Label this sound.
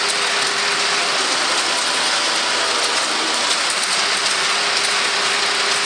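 machinery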